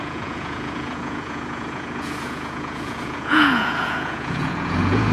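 Cummins 8.3 straight-six diesel of a school bus running, with a short hiss about three and a half seconds in. The engine grows louder and deeper near the end.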